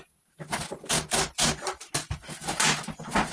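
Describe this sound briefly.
Cordless drill-driver running in short stop-start bursts, backing out the screws of a portable air conditioner's plastic casing.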